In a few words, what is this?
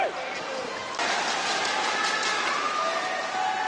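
crowd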